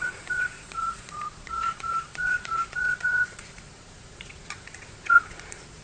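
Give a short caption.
Nokia N80 keypad tones.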